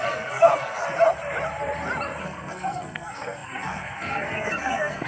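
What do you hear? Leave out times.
A pack of hunting dogs barking and yelping in the distance, many calls overlapping.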